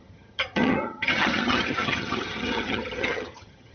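Chicken broth poured from a metal stockpot into another pot, a steady splashing pour lasting about two seconds. It is preceded, just before a second in, by a knock and brief ring of the metal pot as it is lifted.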